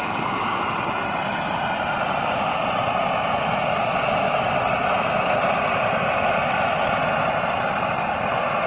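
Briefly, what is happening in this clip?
Savage weedburner steam weed killer running steadily, with steam jetting from its lance onto the weeds.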